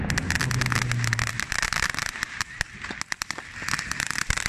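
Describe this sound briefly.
Ground-level fireworks going off.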